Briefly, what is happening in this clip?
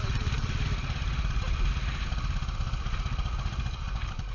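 Royal Enfield Bullet Electra 350 single-cylinder engine running at low speed on a rough dirt track, with a steady low thump.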